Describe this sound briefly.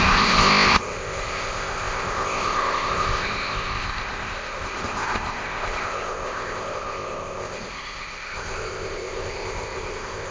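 Go-kart engine heard from the driver's helmet, running flat out.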